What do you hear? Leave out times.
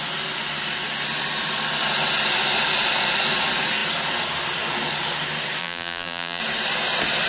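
Dyson V15 Detect cordless stick vacuum running with its Laser Slim Fluffy cleaner head, cleaning along a corner and the baseboards.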